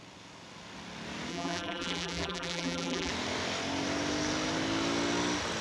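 Motorcycle engine pulling away from a stop and accelerating, starting about half a second in; its pitch rises and drops back twice, as it shifts up through the gears.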